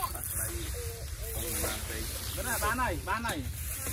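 Several people talking at a distance, with voices rising and falling most busily about three seconds in, over a steady low rumble.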